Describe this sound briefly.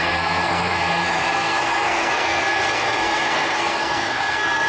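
Handheld hair dryer running steadily on hot, a rush of air with a steady whine, heating a vinyl decal on an e-bike's plastic body panel to soften its adhesive.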